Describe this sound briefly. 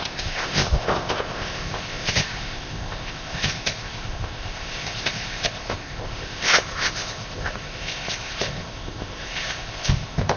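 Scrapes and knocks of hand work in wet concrete and stone: a trowel working mortar and stone edging flags being bedded, in irregular bursts throughout.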